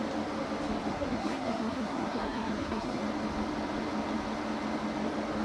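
Monarch 16CY engine lathe running with the spindle turning and the carriage under power feed from the leadscrew: a steady gear-driven hum with an even mechanical whir.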